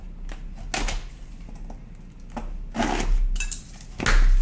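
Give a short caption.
Packing tape on a corrugated cardboard case being slit with a blade and torn away, and the cardboard flaps pulled open.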